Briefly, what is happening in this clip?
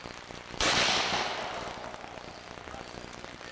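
A single shot from a black-powder cap-and-ball revolver.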